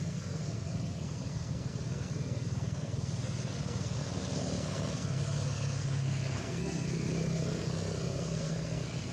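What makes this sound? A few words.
engine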